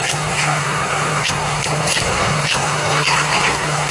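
Christmas-tree shearing knife chopping through the new growth of a conifer, a run of short, sharp, irregular cuts about every third to half second.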